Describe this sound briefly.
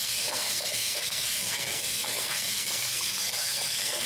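Water running from a bathroom tap into a washbasin in a steady hiss.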